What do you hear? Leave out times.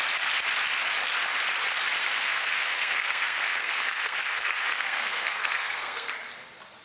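Audience applauding.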